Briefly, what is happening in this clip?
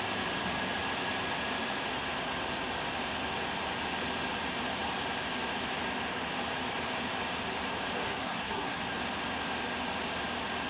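Heuliez GX 137 city bus running, a steady rumble of engine and road noise with a thin, steady high whine.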